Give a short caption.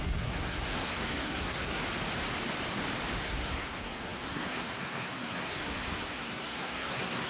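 Small sea waves breaking and washing up a sandy beach, a steady rushing surf with some wind on the microphone.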